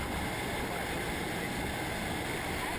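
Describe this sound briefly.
Steady rush of high river water in a whitewater rapid, heard through a GoPro's waterproof housing, with a low rumble underneath.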